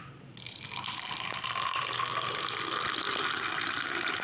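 Frothy hot milk coffee poured in a thin stream from a stainless steel jug into a glass tumbler. The pour starts about half a second in and runs steadily, with two sharp clicks along the way.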